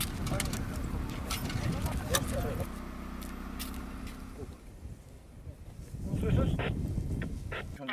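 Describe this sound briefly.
Car driving on a road with wind noise on the microphone and scattered knocks, while it pulls out a paragliding tow-winch line.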